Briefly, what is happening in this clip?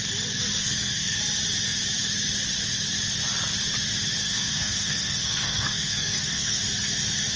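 A steady insect chorus, an unbroken high drone that does not rise or fall.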